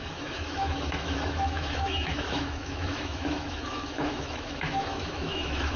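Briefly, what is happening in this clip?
A spatula stirring thick egg curry gravy in a nonstick pan, with several sharp taps as it knocks against the pan, over a steady low hum.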